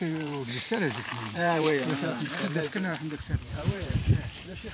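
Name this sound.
speech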